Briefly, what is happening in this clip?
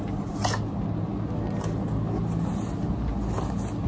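A steady low hum.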